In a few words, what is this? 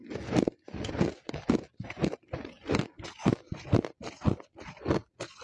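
ice chewing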